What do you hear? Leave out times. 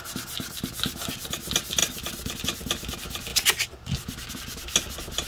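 A small white pad rubbed over a sheet of printed paper lying on a cutting mat in many short, scratchy strokes, a few swipes louder than the rest, blending a smattering of yellow and orange color into the page.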